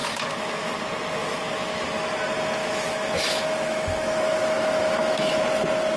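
EcoFlow Delta 2 portable power station's cooling fans running under a 684 W load, a steady 'shaa' hiss with a steady hum tone in it. A few light clicks come near the end.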